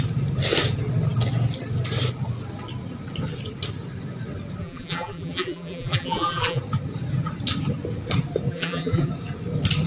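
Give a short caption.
Close-up eating sounds: chewing and wet mouth clicks, with fingers squishing and mixing rice on the plate. These make scattered, irregular sharp clicks over a low steady hum.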